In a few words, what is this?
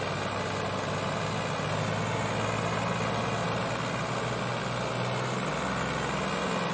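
tractor engine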